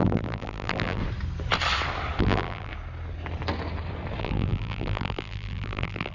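Hockey skates scraping and carving on outdoor rink ice, with sharp knocks of a stick and puck; the loudest knock comes about two and a half seconds in.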